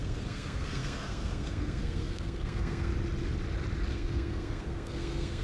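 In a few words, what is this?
wind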